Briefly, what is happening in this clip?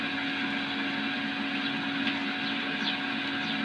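Steady motor hum over a rushing hiss, with water from a garden hose pouring onto a goat's back and running onto the concrete floor.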